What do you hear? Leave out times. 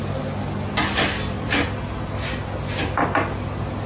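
A ceramic bowl being moved and set down on a hard countertop: a handful of light clinks and knocks.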